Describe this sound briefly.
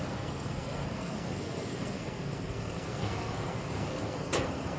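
Steady hum and hiss of workshop background noise, from machinery or ventilation.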